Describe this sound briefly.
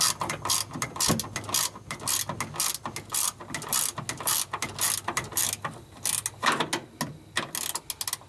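Hand ratchet wrench clicking in quick back-and-forth strokes as a nut or bolt is tightened, in runs of clicks with short pauses.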